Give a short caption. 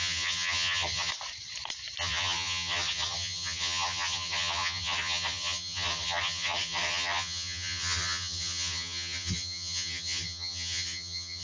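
Soil being packed by hand into a bottle wrapped around a branch for an air layer.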